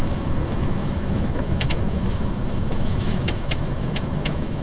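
HGV truck driving along a country lane, heard from inside the cab: a steady low rumble of diesel engine and road noise, with several sharp clicks or ticks scattered through it.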